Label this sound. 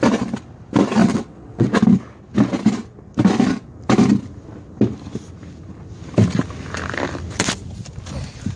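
snow shovel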